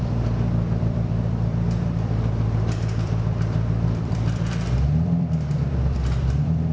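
Flatbed pickup truck's engine running at low speed as the truck backs in, with two brief rises and falls in engine pitch about four and a half and six and a half seconds in.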